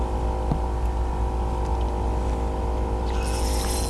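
Boat motor running with a steady, even hum, with a brief hiss about three seconds in.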